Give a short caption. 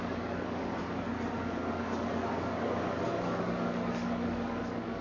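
Ex-Amtrak EMD F40PH diesel locomotives on a passenger train moving slowly past, their engines running steadily and growing louder as they draw near.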